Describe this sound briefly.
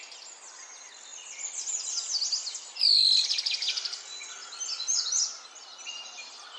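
Sliced red onions frying in hot butter and oil in a nonstick pan.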